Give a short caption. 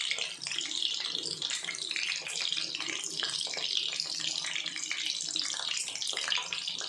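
Chicken meatballs deep-frying in hot oil in a kadai.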